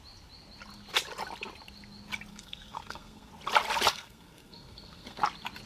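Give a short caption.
Water trickling and sloshing in a shallow rocky stream, with scattered splashes and knocks as a person in rubber boots steps through it and handles things.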